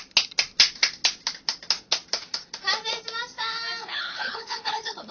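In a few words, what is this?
clapping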